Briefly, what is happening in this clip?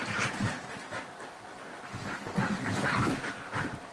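Two Siberian huskies play-wrestling, panting and scuffling.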